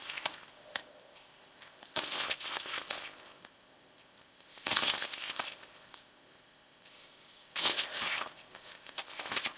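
Plastic bag of grated cheese crinkling in several separate bursts as it is shaken and squeezed to sprinkle the cheese out.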